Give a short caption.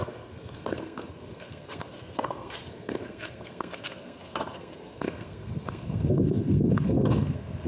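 Footsteps and sharp shoe scuffs of a tennis player moving about a hard outdoor court, as irregular clicks.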